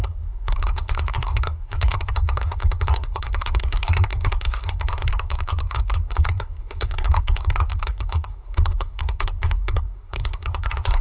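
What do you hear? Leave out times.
Continuous fast typing on a GK64X mechanical keyboard with lubed Gateron Yellow linear switches and XDA keycaps, in an aluminium case with dampening foam and set on felt fabric. Brief pauses come a few times.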